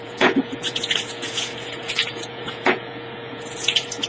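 Bubble wrap and tape around a small package being handled and picked open by hand, crinkling and crackling with a few sharp snaps. The loudest snap comes about half a second in, with two more near two and three seconds.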